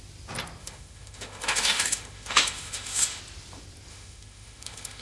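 A bunch of keys jangling and clinking as they are picked up off a table: a few short metallic rattles, the sharpest about halfway through.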